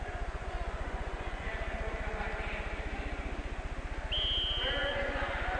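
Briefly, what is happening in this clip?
Crowd noise in a large domed stadium over a steady low hum from an old broadcast recording.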